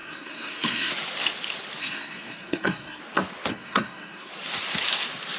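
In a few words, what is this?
insects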